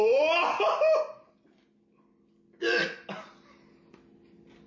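A man's long, wordless 'ooh' with swooping pitch. After a short pause, about three seconds in, comes a brief cough. A faint steady hum runs underneath.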